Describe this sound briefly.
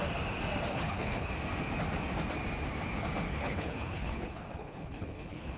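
Electric commuter train running along elevated tracks, wheels clattering over a steady rumble.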